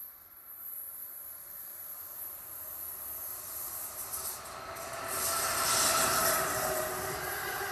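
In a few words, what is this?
passenger train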